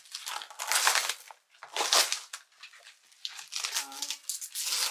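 Plastic cling wrap being pulled and torn off takeout food bowls, crinkling in short rustling bursts, then more steadily from about halfway through.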